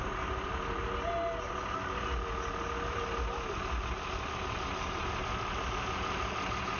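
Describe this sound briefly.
Engine of a lowered 1970s Chevrolet square-body dually pickup running at low revs as it rolls slowly by, a steady low note.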